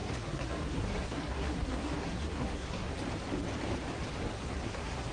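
Steady rain, heard from inside a school bus with a window open.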